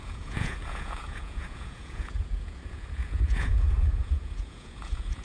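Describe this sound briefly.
Riding down a groomed slope on packed snow: edges scraping and swishing over the snow.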